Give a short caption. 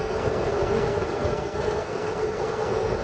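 1996 Acura NSX's mid-mounted 3.0-litre V6 heard from inside the cabin, under load through a lap, with steady tyre and road noise underneath. The engine note holds fairly level while the car eases through a corner.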